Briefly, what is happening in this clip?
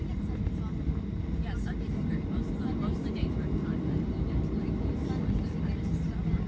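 Cabin noise inside a WestJet Boeing 737 taxiing: a steady low rumble from the jet engines and the wheels rolling on the taxiway. Faint, indistinct passenger chatter and a few light clicks sit on top.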